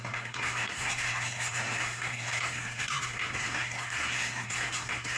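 Light kitchen clatter: dishes and utensils clinking and scraping, with a few sharp clicks, over a steady low hum.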